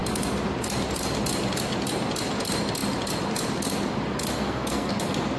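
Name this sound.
ratchet wrench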